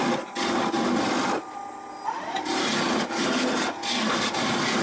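Skew chisel cutting a spinning wooden sleeve on a wood lathe to round it over: a rough hiss of the cut in several passes, with short breaks and a longer pause about two seconds in.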